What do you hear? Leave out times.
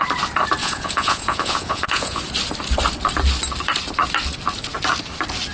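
Stone pestle pounding and crushing ginger, garlic and green chillies on a grinding board.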